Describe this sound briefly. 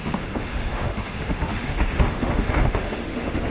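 Mountain bike riding fast down a dirt forest trail: a steady low rumble from the tyres on the ground, broken by frequent rattles and knocks as the bike goes over roots and bumps.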